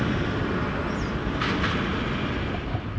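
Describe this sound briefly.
JR East GV-E400 diesel-electric railcar moving slowly on the rails.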